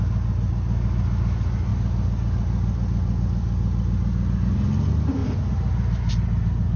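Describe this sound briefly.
1965 Ford Galaxie 500's 351 Windsor small-block V8 running, heard from inside the cabin.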